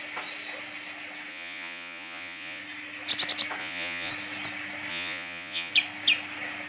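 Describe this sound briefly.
Caged Van Hasselt's sunbird (kolibri ninja) singing vigorously: quick runs of sharp high chips and short rising whistles in bursts.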